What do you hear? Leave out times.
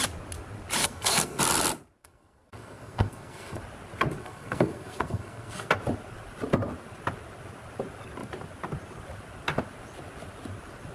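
Hammer knocking pine boards into a cabinet frame.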